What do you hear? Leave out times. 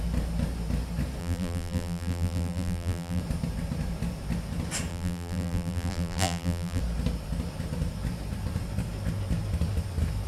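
A 1974 Syrena 105's three-cylinder two-stroke engine idling on its first run after several years of standing. It runs steadily with a low, pulsing beat.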